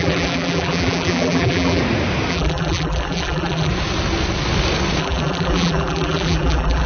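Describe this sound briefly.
Heavy rainstorm: a steady rush of rain and water.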